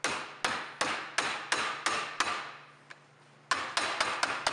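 A mallet striking an end cap down onto the edge of an office cubicle panel to seat it. Seven even blows come about three a second, then after a pause of about a second a quicker run of blows follows.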